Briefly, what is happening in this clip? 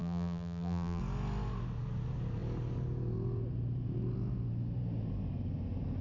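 Off-road vehicle engines.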